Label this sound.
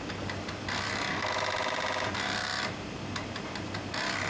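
disk drive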